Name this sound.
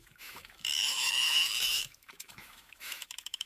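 fishing reel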